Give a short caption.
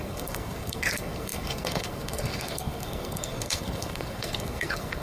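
Wood campfire crackling.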